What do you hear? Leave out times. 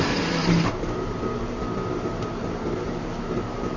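Industrial lockstitch sewing machine stitching down a folded fabric strip.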